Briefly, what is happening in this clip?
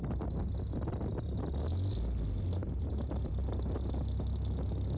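Exhaust of a Bedford RLHZ Green Goddess fire engine's six-cylinder petrol engine running, heard right at the tailpipe.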